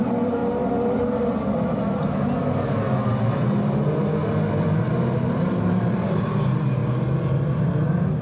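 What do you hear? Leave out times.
Several production-based autocross cars racing on a dirt track: a dense, overlapping mix of engines revving, their pitch rising and falling as drivers accelerate and lift.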